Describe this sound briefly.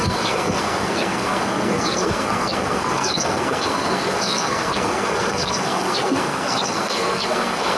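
Steady flow of river water, with many short, high chirps of small birds scattered through it.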